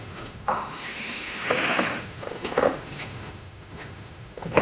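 Chalk drawn across a blackboard in one long smooth stroke about two seconds in, with a few short chalk knocks against the board around it.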